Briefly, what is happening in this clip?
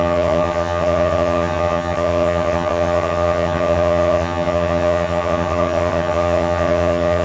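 Steady whir of a cryptocurrency mining rig's graphics-card fans, with a constant whine running through it.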